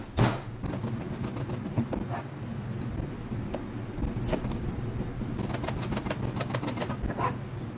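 Cleaver striking a plastic cutting board: two loud whacks about half a second apart, then runs of fast, even chopping strokes through garlic and then green onions.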